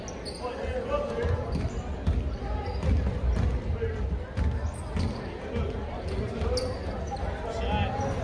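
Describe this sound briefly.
Basketball being dribbled on a hardwood gym floor during a game, repeated low thumps among the steady chatter and voices of spectators in a large gym.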